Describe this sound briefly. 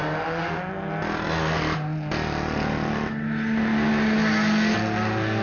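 Race car engines in a pit lane. Several cars pass, their engine notes overlapping and rising and falling as they accelerate and slow.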